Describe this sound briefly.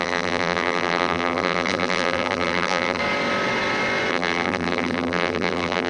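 MINI Challenge race car's engine heard from inside the cockpit, pulling at full throttle with its pitch climbing slowly.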